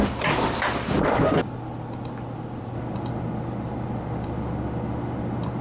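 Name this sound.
door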